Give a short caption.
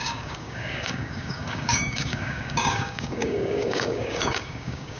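Irregular sharp snaps and light metallic clinks.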